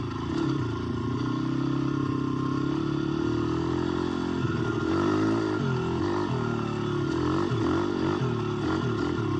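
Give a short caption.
Kayo 125 pit bike's single-cylinder four-stroke engine under way, its pitch rising and falling again and again as the throttle is opened and closed.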